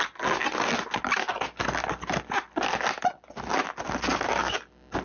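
Inflated latex modelling balloons (260s) squeaking and rubbing against each other as they are twisted by hand: a dense, irregular run of squeaks and scratchy rubbing, with short pauses about half a second in and near the end.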